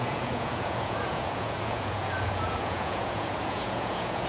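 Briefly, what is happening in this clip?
Tennis balls struck by rackets and bouncing on a hard court.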